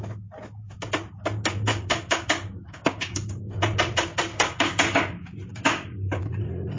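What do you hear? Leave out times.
Hammer striking a wooden frame: scattered knocks.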